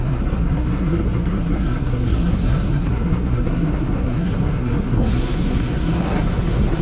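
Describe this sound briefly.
MAN D0826 LUH12 inline-six turbo diesel of a 1998 MAN NL223 city bus heard from inside the cabin.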